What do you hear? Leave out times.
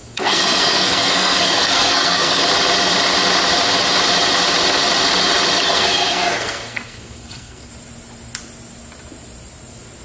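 Comet vertical knee mill's spindle running with a steady whine.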